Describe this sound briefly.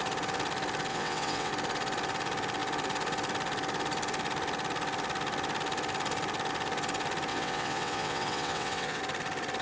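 Super 8 film projector running: a steady mechanical whir with a constant whine.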